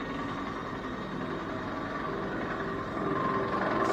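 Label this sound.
helicopter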